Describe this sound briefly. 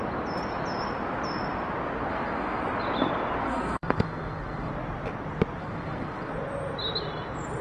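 European robin singing short phrases of thin, high notes.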